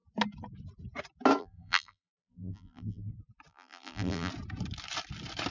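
Plastic and tin containers being handled: a few sharp clicks and knocks as an orange plastic tube comes off a cylindrical whisky tin, one with a brief metallic ring about two seconds in. From about four seconds there is a steady rustling and scraping as a plastic container is slid out of the tin.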